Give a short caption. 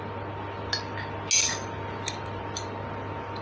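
A coil of FTP Cat 6 LAN cable being handled and cut: a few short, sharp rustles and snips.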